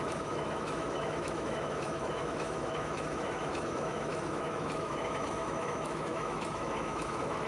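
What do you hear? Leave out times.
Electric wire mesh welding machine running: a steady mechanical clatter of gears and feed mechanism with a regular clicking over a constant hum, as wire is welded into mesh and wound onto the roll.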